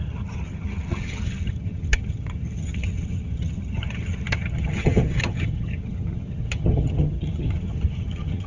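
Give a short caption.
Steady low rumble with a constant hum inside a standing passenger train carriage. Scattered knocks and clicks break in.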